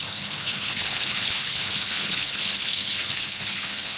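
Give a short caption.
Vintage Märklin H0 model trains running on stamped-metal M-track, a continuous rattling clatter of wheels over the rails with a faint steady hum underneath.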